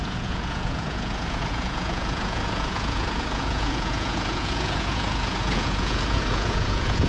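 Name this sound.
vehicle engine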